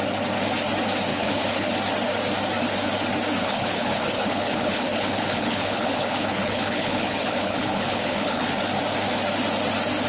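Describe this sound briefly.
Tomato soup boiling in a saucepan on a gas burner, a steady hiss.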